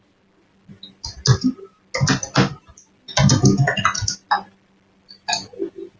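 Computer keyboard typing in quick bursts of key clicks, over a faint steady low hum.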